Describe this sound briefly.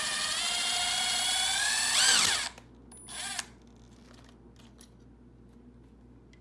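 Power drill driving a self-tapping screw into a rivet on a metal cell end plate to drill it out.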